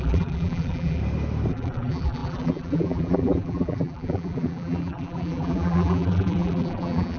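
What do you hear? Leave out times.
Mercedes-Benz city bus's diesel engine running at a stop.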